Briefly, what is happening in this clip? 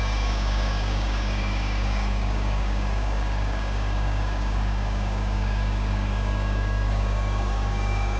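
Motorcycle brake-shoe OD grinding machine running unloaded, its motor and grinding wheel giving a steady hum. It runs smoothly enough that a screw stands upright on its vise table.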